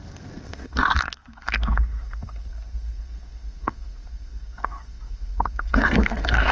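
Largemouth bass released into the water with a splash about a second in, then heard through an underwater camera: a low steady rumble with faint bubbling and clicks. Near the end there is a louder burst of splashing as the fish churns at the surface.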